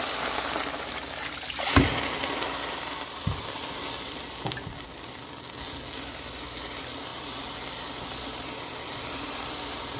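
Water poured into a hot frying pan of sizzling spiced olive-and-small-fish mash, with a sudden splash and hiss about two seconds in. A spatula then knocks twice against the pan, and the sizzle settles to a quieter, steady hiss as the liquid is stirred in.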